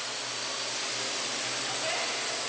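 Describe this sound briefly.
Parrot AR.Drone 2.0 quadcopter's four electric motors and propellers whirring steadily as it hovers.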